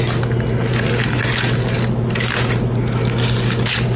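Heavy aluminium foil being peeled open by hand, crinkling in a few separate strokes, over a steady low hum.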